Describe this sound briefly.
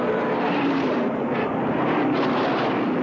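Engines of vintage open-wheel racing cars running at speed around the track: a steady, loud engine drone with pitch shifting as the cars pass.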